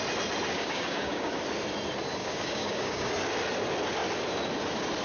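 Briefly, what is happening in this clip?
Freight cars of a mixed freight train rolling past at close range: a steady, loud rumble of steel wheels on rail with a clickety-clack over the rail joints.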